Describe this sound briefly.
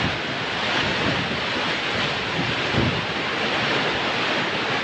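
Torrential tropical downpour with strong wind: a dense, steady hiss of heavy rain.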